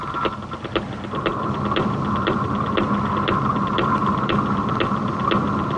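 Sonic tracking transmitter on a tagged angel shark, picked up through a hydrophone receiver as a steady train of pings, about two a second, over a steady hum. The signal is strong, which tells the tracker the shark is close.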